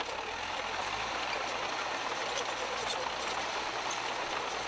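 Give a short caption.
Heavy diesel earthmoving machinery running steadily.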